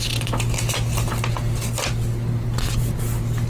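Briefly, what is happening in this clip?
Trading cards and their packaging being handled: a string of light clicks and rustles.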